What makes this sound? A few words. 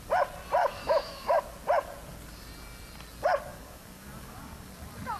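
dog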